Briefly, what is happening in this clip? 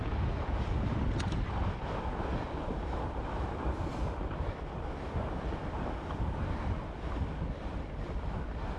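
Steady wind rush and rumble on an action camera's microphone while riding a fat bike over a groomed snow trail, with a few sharp clicks scattered through.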